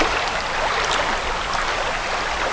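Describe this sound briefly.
Steady rushing of river water flowing over a riffle.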